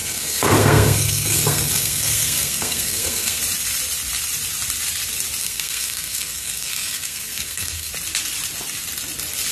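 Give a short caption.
Egg fried rice sizzling in a frying pan over a gas flame, stirred and scraped with a wooden spatula.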